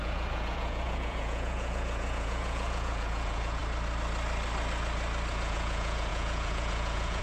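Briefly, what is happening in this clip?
Diesel engine of a farm loader running steadily, with a strong low drone.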